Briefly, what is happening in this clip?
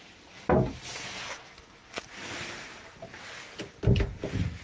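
Handling knocks, clunks and rubbing in a yacht's small toilet compartment.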